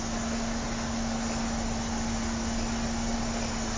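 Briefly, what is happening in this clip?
Freightliner Cascadia semi-tractor's diesel engine running as the truck rolls slowly, with a steady hum.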